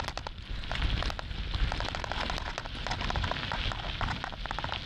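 Bicycle riding fast over a gravel rail trail: tyres crunching and the bike rattling with many irregular sharp clicks, over a steady low rumble of wind on the microphone.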